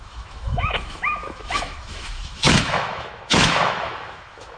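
Two shotgun shots about a second apart, a little over two and a half seconds in, each trailing off as it echoes. Before them, hunting dogs bark.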